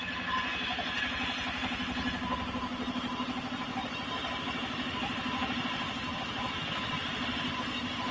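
Engine-driven sawmill running steadily while a log is sawn into a plank, the engine's beat fast and even, with the saw's steady ring above it.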